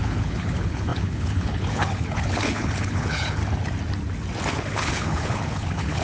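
River waves washing against a grassy bank, a steady wash of water that the narrator likens to loud sea waves, with a low rumble of wind on the microphone.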